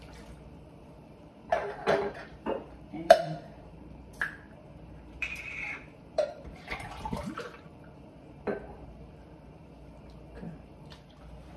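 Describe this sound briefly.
Scattered clinks and knocks of a metal tin can, spoon and pot.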